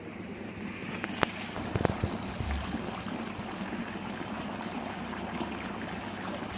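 Water falling from inlet pipes into a tarpaulin fish tank, a steady trickling and splashing. A few sharp knocks come about 1.1 to 2.5 seconds in.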